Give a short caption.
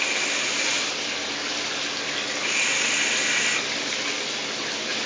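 Two draws on an e-cigarette with a dripping atomizer.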